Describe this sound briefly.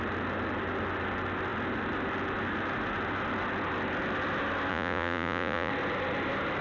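Caterpillar 320C hydraulic excavator's diesel engine running steadily during its warm-up, with a constant low hum.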